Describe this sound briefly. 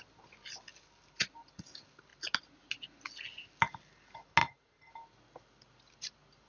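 Silicone spatula pressing and scraping crumbly butter-and-flour shortcrust dough against a glass bowl: irregular sharp taps and short scrapes.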